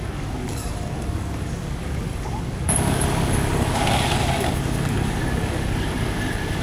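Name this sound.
background noise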